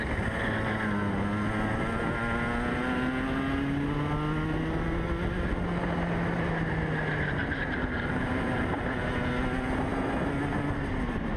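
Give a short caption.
Racing kart's two-stroke engine heard on board at full race pace. The revs climb steadily on the straights and drop sharply into the corners, over and over.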